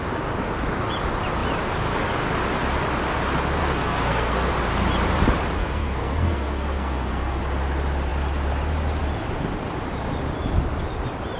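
Swollen, muddy river floodwater rushing and churning over a submerged road, a steady noisy rush. Wind rumbles on the microphone through the middle.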